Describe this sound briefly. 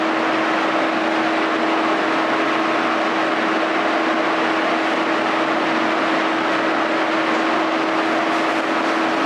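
Steady machine noise.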